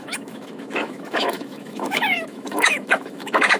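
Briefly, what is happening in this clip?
A dog whining.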